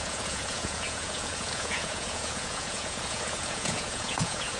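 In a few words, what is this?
stake pounding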